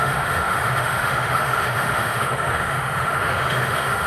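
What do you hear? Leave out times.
Niche Zero conical-burr coffee grinder running steadily as it grinds a 17 g dose of espresso beans.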